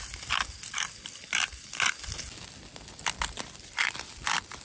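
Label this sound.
campfire embers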